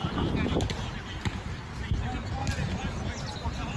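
Wind rumbling on the microphone, with a few sharp thuds of a football being kicked or bouncing on artificial turf, the loudest about two seconds in, and faint distant voices.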